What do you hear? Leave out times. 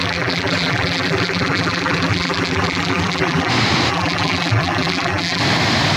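Small waterfall spilling over stepped rock ledges into a forest stream: a steady rush of falling and flowing water.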